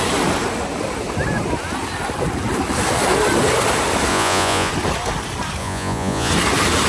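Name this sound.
ocean waves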